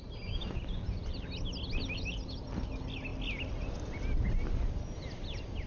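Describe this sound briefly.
Songbirds chirping and singing: many short, quick notes.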